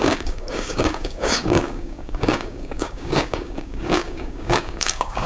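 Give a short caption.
Close-miked biting and chewing of soft frozen green barley ice balls.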